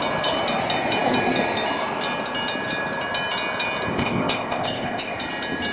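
Railroad grade-crossing warning bells clanging in a fast, even rhythm as the crossing gates come down, signalling an approaching NJ Transit train.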